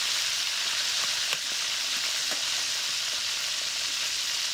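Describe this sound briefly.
Chicken pieces frying in hot oil in a steel wok, a steady sizzle, with occasional sharp clicks of a metal ladle against the wok as they are turned.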